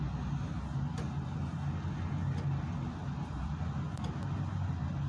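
A hand pressing and working over a chrome bathtub drain, giving a few sharp clicks, the loudest about three and a half seconds in, over a steady low hum.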